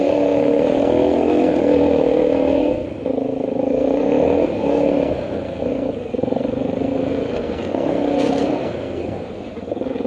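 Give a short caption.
Dirt bike engine heard from on board while riding a trail, revving up and down under the throttle. The engine note drops off briefly about half a dozen times as the throttle is closed and reopened.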